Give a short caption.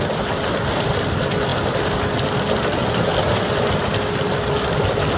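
Steady, dense rumble and rattle of ore pouring through a chute onto a vibrating screen deck.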